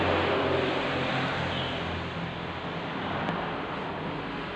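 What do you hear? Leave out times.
A passing motor vehicle.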